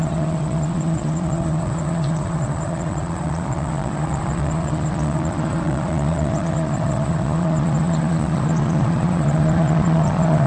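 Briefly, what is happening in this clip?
Approaching freight train's lead diesel locomotive, a CP SD70ACU, heard before it comes into view: a steady engine hum that grows slowly louder.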